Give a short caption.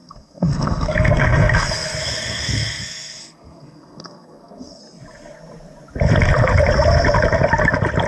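Scuba diver breathing through a regulator underwater.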